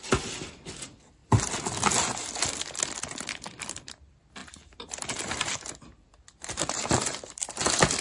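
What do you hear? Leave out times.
Clear plastic packaging bags crinkling and rustling as boxed accessories wrapped in them are handled and lifted out of a cardboard shipping box, in irregular bursts with a few brief gaps.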